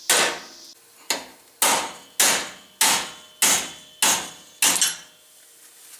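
Hammer blows on a steel punch driving a cut ball-joint rivet out of a steel lower control arm. Eight sharp metallic strikes, each ringing briefly, come a little under two per second and stop about four and a half seconds in.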